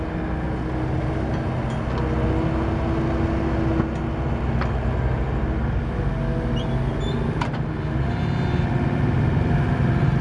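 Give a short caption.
Volvo EW55 wheeled mini excavator's diesel engine running under working load, its hydraulic whine shifting in pitch as the boom and bucket move.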